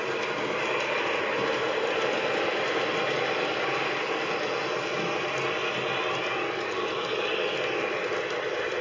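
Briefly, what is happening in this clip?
A Lionel O-gauge FT diesel passenger train running on three-rail tubular track: a steady rumble of its electric motors and metal wheels on the rails.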